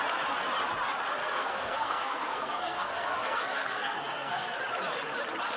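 A large audience laughing in one long, steady wave that eases slightly near the end.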